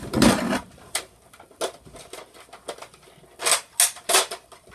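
A thump and short plastic clatter about half a second in, then scattered light clicks and three sharp plastic clicks in quick succession near the end, as a toy Nerf blaster is picked up off the floor and handled.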